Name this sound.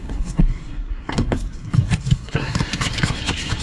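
power tool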